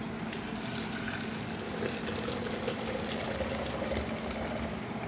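Hot water poured in a steady stream from an electric kettle into a metal pot.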